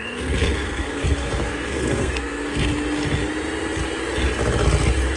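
Electric hand mixer switched on, its motor whining up to speed within the first half second and then running steadily as the beaters cream butter and sugar.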